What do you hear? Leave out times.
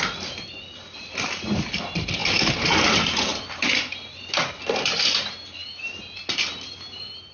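Toy cars and toy monster trucks clattering as they are handled, knocked together and set down on the floor: a dense, irregular run of small plastic and die-cast clicks and knocks.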